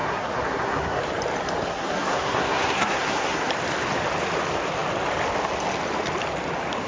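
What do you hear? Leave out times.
Mountain stream running steadily over rocks, the water rushing through a small riffle and cascade.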